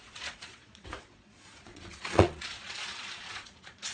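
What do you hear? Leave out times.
Paper packaging rustling and crinkling as a parcel is opened by hand and a paper-wrapped item is pulled out and unwrapped.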